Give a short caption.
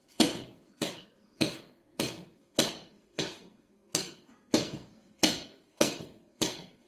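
A husky kicking its legs in its sleep while dreaming, its paws knocking against wood. A few scattered knocks come first.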